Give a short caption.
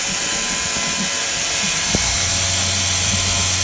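Multirotor drone's motors and propellers running steadily, heard close from the camera on the drone: a constant hiss with several steady whining tones.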